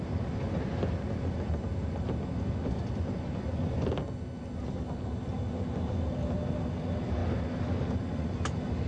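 Steady engine and road rumble of a vehicle driving along, heard from inside it, with a couple of light knocks or rattles about halfway through and again near the end.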